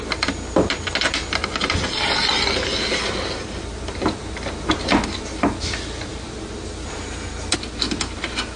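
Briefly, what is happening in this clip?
Hand screwdriver driving screws through small metal L-brackets into a white shelf panel: irregular clicks, taps and scrapes of metal on metal, some in quick clusters.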